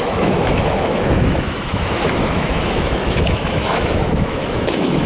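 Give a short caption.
Strong wind buffeting the microphone with a low rumble, over shallow surf washing across wet sand.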